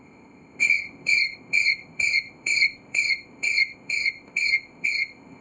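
OWON SDS6062 oscilloscope's beeper sounding its pass/fail alarm: ten short high beeps, about two a second, each dipping slightly in pitch, starting about half a second in. The beeps signal that the waveform has gone outside the set mask tolerances and is being counted as a fail.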